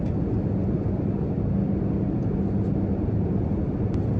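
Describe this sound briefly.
Airliner cabin noise in flight: a steady roar with a constant low hum.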